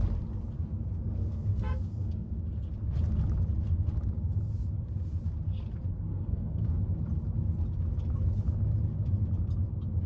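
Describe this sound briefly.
Hyundai Creta driving on a winding road: a steady low rumble of engine and tyre noise.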